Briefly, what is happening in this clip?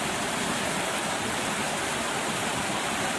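Water pouring steadily over a low rock edge into a pool: a continuous, even rush of falling water.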